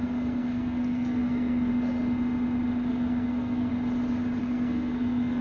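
Inside a London Underground tube train carriage: a steady hum at one unchanging pitch over an even rumble from the moving train.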